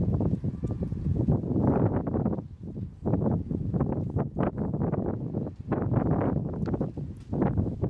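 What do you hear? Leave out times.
Close, irregular rustling and crackling of hands working potting soil and handling thin plastic seedling pots.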